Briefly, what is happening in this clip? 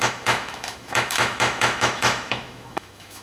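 Knocking on a wooden door.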